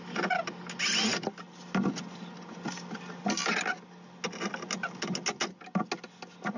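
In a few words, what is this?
power tool handling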